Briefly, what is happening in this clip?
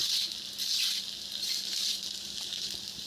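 Oil sizzling under a masala dosa crisping on a flat nonstick tawa.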